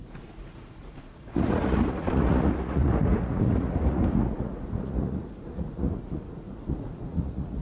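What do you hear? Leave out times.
Thunderstorm: steady rain with rolling thunder.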